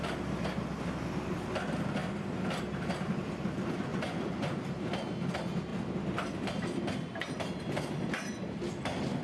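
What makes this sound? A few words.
freight train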